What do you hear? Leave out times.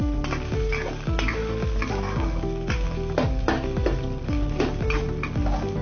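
Meatballs, sausage slices and chilies sizzling in a wok as a spatula stir-fries them, with frequent scrapes and taps of the spatula against the pan.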